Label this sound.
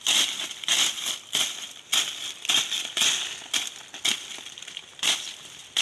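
blade scraping ground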